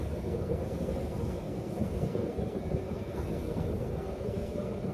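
Vintage electric tram running along its track, heard from inside the wooden saloon: a steady low rumble, with a couple of light knocks about two and three and a half seconds in.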